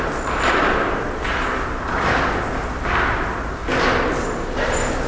Weymouth, UK - inside St Catherines chapel
Walking around with a dog on a lead inside St Catherines chapel. The recorder was placed on a ledge in the Eastern window, microphones facing inwards, horizontally. Tascam DR05X and editing done in Audacity.